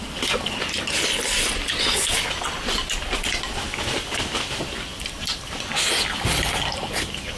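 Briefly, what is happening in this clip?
Two people eating with chopsticks from bowls: chewing and slurping stewed fish and rice, with scattered sharp clicks of chopsticks against the bowls.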